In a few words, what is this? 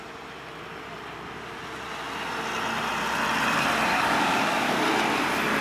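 motor vehicle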